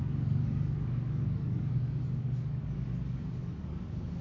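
A steady low rumble with a few faint light ticks.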